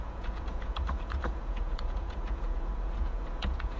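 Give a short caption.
Typing on a computer keyboard: a run of irregular key clicks, over a faint steady low hum.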